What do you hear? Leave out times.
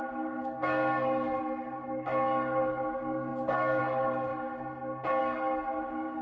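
Great church bell swinging at full peal.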